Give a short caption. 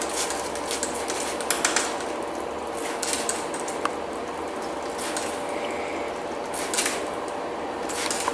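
A hand-held trigger spray bottle giving short hissing squirts of slip solution at irregular intervals while clear paint protection film is worked wet onto a car's front bumper, with small handling noises of the wet plastic film between.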